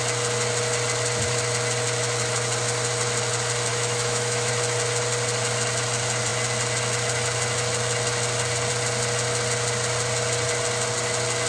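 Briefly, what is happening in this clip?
Milling machine running steadily.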